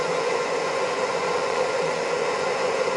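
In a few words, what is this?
gas burner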